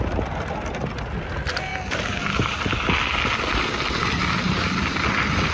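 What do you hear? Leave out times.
Riding noise from a bicycle rolling along a paved path: a steady rushing noise with scattered light clicks.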